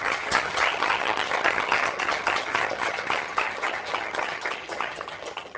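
Audience applauding with many overlapping hand claps, easing slightly and then stopping abruptly near the end.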